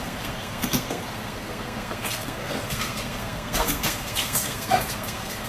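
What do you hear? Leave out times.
Forks tapping and scraping on plates as two people eat.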